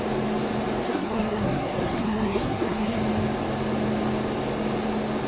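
Room tone: a steady low hum with a faint hiss beneath it, unchanging throughout.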